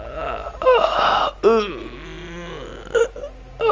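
A woman's voice moaning in pain after being struck down: short falling cries about one and two seconds in, and a brief one near the end.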